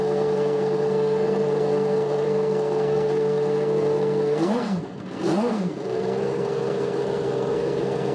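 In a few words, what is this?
race car engine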